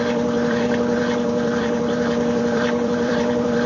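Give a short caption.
Brastemp BWK16 16 kg washing machine in its spin cycle, the drum turning at a steady speed with a constant motor hum.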